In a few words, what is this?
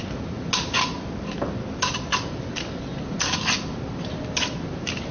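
vegetable peeler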